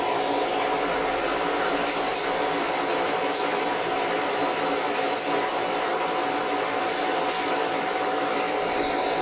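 Spray booth extractor fan running with a steady hum, while paint is sprayed onto a small part in short bursts, about seven, mostly in quick pairs.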